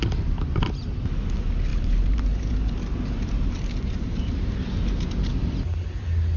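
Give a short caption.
Low rumble of road traffic.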